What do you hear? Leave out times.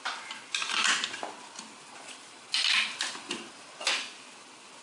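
Large plastic building blocks clicking and knocking as they are pressed together and set down.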